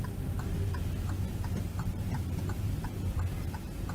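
Car's turn-signal indicator ticking steadily, about three clicks a second, for a left turn, over the low hum of the engine in the cabin.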